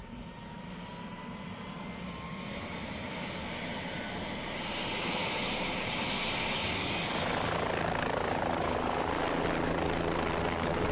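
Helicopter turbine engine starting up: a high whine rises steadily in pitch as it spools up while the rotor noise builds, growing louder until it settles into full, steady running about seven and a half seconds in.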